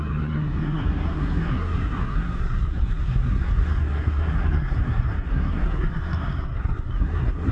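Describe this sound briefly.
Bajaj Pulsar 200's stock single-cylinder four-stroke engine with an aftermarket exhaust, running hard at high revs on a race track, with wind rush over the microphone.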